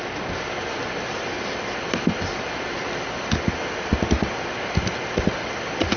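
Light clicks and taps in small scattered groups over quiet room tone.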